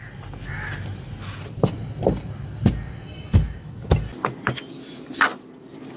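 Blacksmith tongs and a wooden sand-casting flask knocking against a concrete floor as the flask is tipped and the sand shaken out of the mold: a string of about eight sharp, irregularly spaced knocks, the loudest near the end.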